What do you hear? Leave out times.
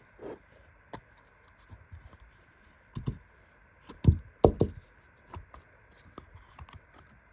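Glitter slime squeezed out of a plastic jar by hand: scattered small sticky clicks and crackles.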